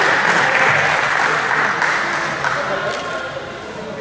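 Audience applauding, fading away gradually.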